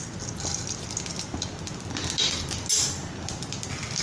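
Mustard seeds tipped into hot oil in a non-stick pan: a short hiss as they land, then two sharp pops about half a second apart and a few faint ticks, the seeds just beginning to splutter in oil hot enough for tempering.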